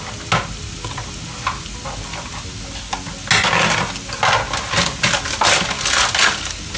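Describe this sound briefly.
Sliced leeks frying in coconut oil in a non-stick pan.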